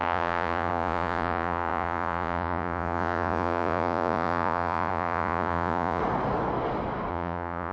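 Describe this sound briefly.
Road traffic on a dual carriageway.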